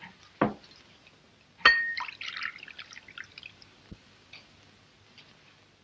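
A sharp clink of china crockery about two seconds in, followed by about a second and a half of tea pouring from a teapot. A few small knocks of crockery are heard around it.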